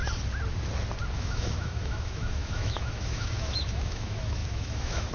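Birds calling in a quick run of short, rising-and-falling notes that die away about three seconds in, over a steady low rumble.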